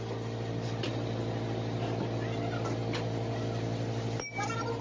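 A few sharp metal clinks as a brass impeller pattern and metal mold plates are handled and set down, over a steady background hum.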